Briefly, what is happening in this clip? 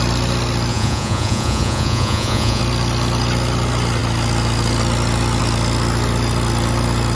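Farmall H tractor's four-cylinder gasoline engine running steadily under load while pulling a disc harrow.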